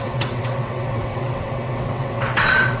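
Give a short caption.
Kitchen items being handled: a few light knocks.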